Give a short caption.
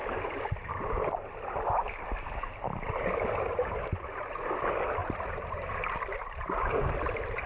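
Sea water heard underwater.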